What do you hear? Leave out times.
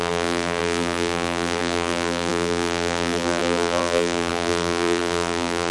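A steady rushing noise, like running water.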